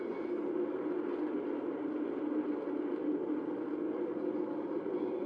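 Steady jet engine noise from a formation of four F-16 fighter jets flying overhead.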